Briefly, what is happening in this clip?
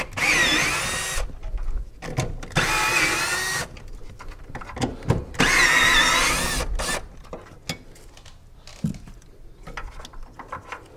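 Cordless drill-driver with a socket spinning off the nuts that hold down a fuel pump module cover, in about six short runs of a whine that rises and falls.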